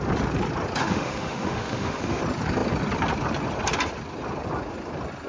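JCB 3DX backhoe loader's diesel engine running steadily as the machine drives past at close range.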